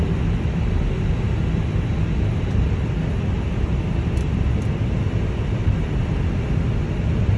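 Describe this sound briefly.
Airbus A320 cockpit during the landing rollout: a steady low rumble of the airliner rolling down the runway that slowly fades as it decelerates.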